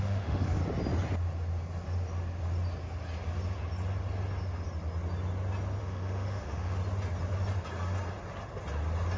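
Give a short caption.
Komatsu D68E bulldozer working: its diesel engine runs with a deep, steady note that shifts as the load changes, under a continuous clatter of tracks and pushed rock.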